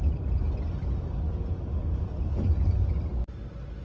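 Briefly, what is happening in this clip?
Low engine and road rumble heard from inside a coach, in separate edited shots.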